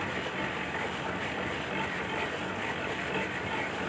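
Screw-type oil expeller press running steadily while it crushes mustard seed, a continuous even machine noise with no change in pace.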